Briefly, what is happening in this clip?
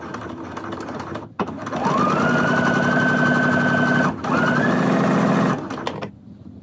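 Baby Lock Brilliant sewing machine stitching fabric.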